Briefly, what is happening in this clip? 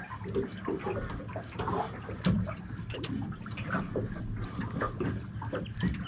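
Small, irregular splashes and flicks on the water surface, many short ones scattered throughout: baitfish flicking at the surface around the boat, over a low steady background wash.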